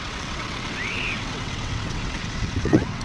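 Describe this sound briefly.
Open-air background.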